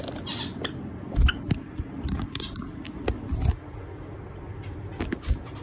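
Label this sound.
bird bathing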